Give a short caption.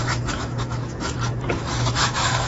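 Paper baking liners crinkling and rustling in scattered short crackles as hands press pastry dough into them in a metal muffin tin, over a steady low hum.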